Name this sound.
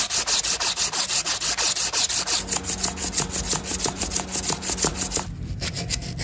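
sanding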